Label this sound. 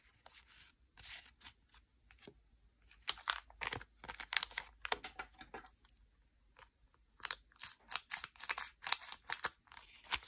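booster pack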